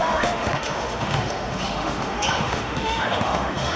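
A football kicked hard once, a sharp thud a little under half a second in, with players calling out around it.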